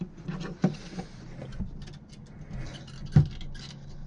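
A hand working a fuel pump assembly into place inside a car's fuel tank: soft handling and rubbing sounds with a few light knocks, the sharpest about three and a half seconds in.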